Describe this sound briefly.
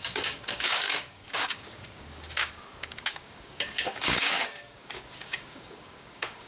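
Hand tools clinking and clicking against metal parts as a wrench works nuts loose on an alternator in an engine bay.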